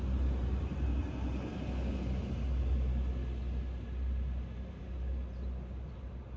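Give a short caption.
Two coupled Class 185 diesel multiple units pulling away on departure.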